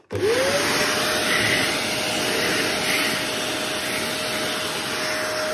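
Black Goblin ECV002B-19 cylinder vacuum cleaner switched on about a third of a second in: the motor whine rises quickly to pitch, then runs steadily under a rush of suction air.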